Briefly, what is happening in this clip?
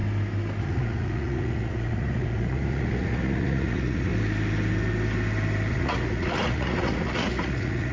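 Yanmar mini excavator's diesel engine running steadily under hydraulic work, with a thin steady whine over the drone. Sharp knocks of logs being gripped and moved come in a few clusters.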